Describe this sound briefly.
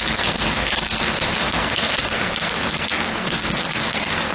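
Spice-coated fish pieces shallow-frying in hot oil in a frying pan: a steady, soft sizzle with many small crackles and spits of oil.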